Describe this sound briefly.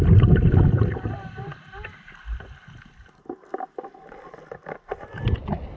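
Scuba diver's exhaled bubbles from the regulator, heard underwater.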